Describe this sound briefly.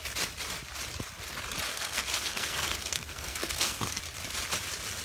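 Dry twigs and dead leaves of a brush pile crackling and snapping as a Patterdale terrier puppy pushes through it, a dense run of small clicks and rustles.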